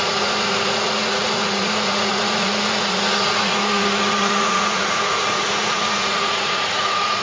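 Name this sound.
CNC router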